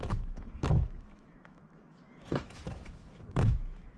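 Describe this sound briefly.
Irregular thuds, knocks and cracking as rotten boards in a felt-covered flat roof are stamped on, broken up and pulled out, with footsteps on the roof.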